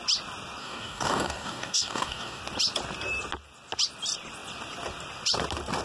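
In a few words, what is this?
bird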